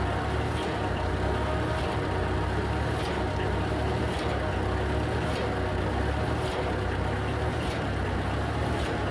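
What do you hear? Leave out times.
Engine of a truck-mounted water-well drilling rig running steadily.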